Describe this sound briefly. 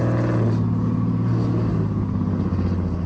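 Fifth-gen Ram 2500's 6.7-litre Cummins inline-six turbo-diesel, emissions-deleted and tuned, with a 5-inch straight-pipe exhaust, heard from inside the cab as the truck accelerates.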